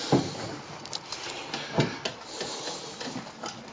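Slow footsteps on a wooden floor, a few dull knocks about one to two seconds apart, with light clicks and passing hissy rustle from a hand-held camera being carried.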